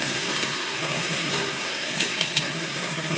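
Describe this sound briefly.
Electric hand mixer running steadily, its twin beaters whipping egg whites and sugar into meringue.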